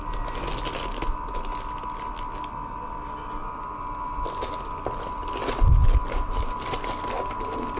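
Plastic bag crinkling as a dome CCTV camera is handled and worked out of its wrapping, with a loud thump about five and a half seconds in. A steady high-pitched tone runs underneath.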